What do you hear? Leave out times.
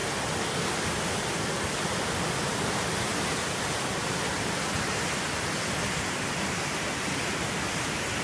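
Rain-swollen creek in flood, fast-moving water rushing and churning against a concrete bridge pier and wall: a loud, steady rushing.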